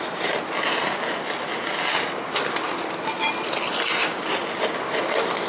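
Masking tape being peeled off a glass jar painted with acrylic paint: faint, uneven crackling rasps as the strip lifts.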